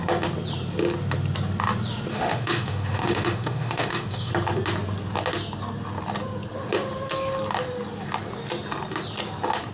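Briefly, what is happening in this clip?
Close-up crunching of slate being bitten and chewed.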